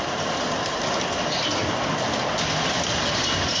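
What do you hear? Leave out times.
Hailstorm: hailstones and rain pelting down, extremely loud, with many sharp individual hits.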